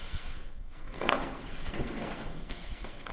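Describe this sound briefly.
Carpenter's pencil scratching in quick strokes as it is drawn along the edge of a plywood door panel against a trailer's body, scribing a trim line.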